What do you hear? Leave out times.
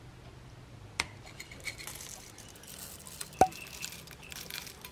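A few light clinks of a ceramic bowl and wooden spoon, each ringing briefly, and the dry rustle of granola tipped into the bowl.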